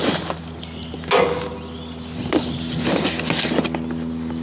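A few sharp knocks and clatters of handling around the mower, the loudest about a second in, over a faint steady low hum.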